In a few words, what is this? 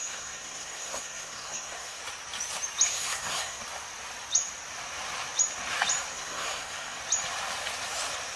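animal chirp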